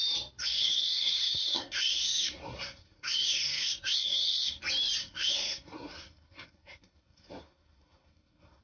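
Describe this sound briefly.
Piglet squealing loudly while being picked up and held.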